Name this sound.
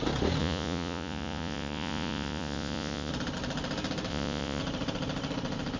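engine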